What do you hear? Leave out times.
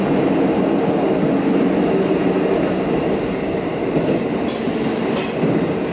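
KiHa 54 diesel railcar heard from inside its rear cab while running: a steady engine drone with the wheels rolling on the rails.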